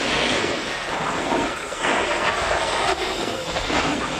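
Snowboard sliding and scraping over packed snow, with wind rushing over the camera microphone as the rider moves downhill; a steady noisy rush.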